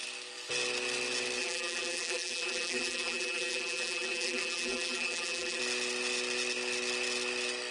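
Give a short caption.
Milling machine running a large two-flute end mill through a block of aluminum: a steady machining whine with several held tones over a hiss of cutting. The tone and strength shift abruptly several times as the cut changes.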